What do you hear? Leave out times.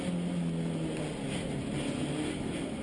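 Opel Astra F GSi 16V's four-cylinder 16-valve engine, heard from inside the cabin, driven hard.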